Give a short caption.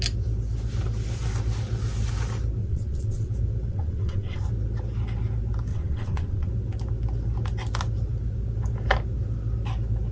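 Small clicks, taps and rustling from hands handling and pressing small parts into an RC model plane's cockpit section.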